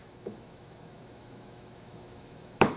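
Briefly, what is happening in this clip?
Wooden mallet striking a chisel to chop out the waste between through-dovetail pins or tails, taking a shallow bite each time.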